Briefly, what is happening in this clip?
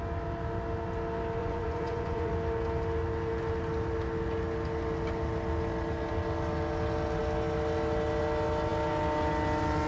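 Porsche race car's engine at full throttle, heard from on board at high speed. The engine note is steady.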